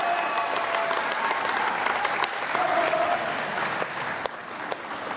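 Audience applauding in a large hall, the clapping thinning out about four and a half seconds in.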